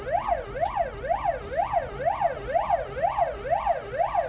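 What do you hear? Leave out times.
Ambulance siren in a fast yelp.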